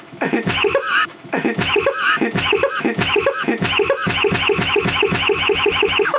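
A young man laughing loudly and hard: a long run of rapid, high-pitched 'ha' pulses, about four a second, with a brief catch of breath about one and a half seconds in.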